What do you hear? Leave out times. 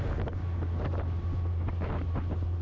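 A 15 hp Mercury outboard motor runs at a steady speed, driving an inflatable dinghy, with a constant low drone. Water rushes along the hull and wind buffets the microphone.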